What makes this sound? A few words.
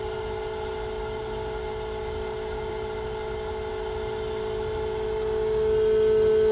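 incubator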